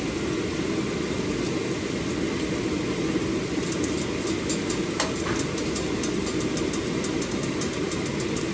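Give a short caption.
A steady, machine-like low drone with a few faint clicks scattered through it.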